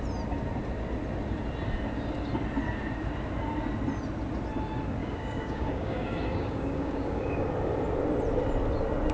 Abstieg zu Fuss, steiler Weg neben den Kehren der Rhätischen Bahn